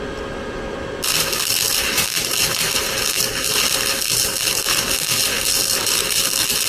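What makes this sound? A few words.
welder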